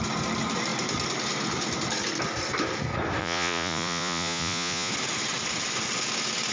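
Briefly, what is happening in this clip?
Automatic chain link fence weaving machine running.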